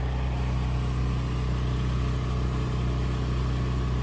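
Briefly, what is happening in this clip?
A motor running steadily at constant speed, giving an even, unchanging low drone.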